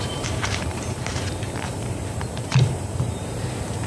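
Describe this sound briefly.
Pokémon trading cards being handled and flipped through by hand: soft scattered clicks and slides of card against card.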